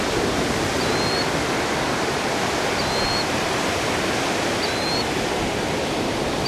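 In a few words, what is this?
killdeer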